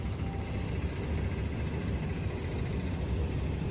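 Auto-rickshaw engine running close by, a steady loud rumble.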